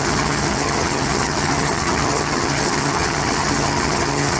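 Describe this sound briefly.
Small waterfall cascading over rocks into a creek pool: a steady, even rush of water.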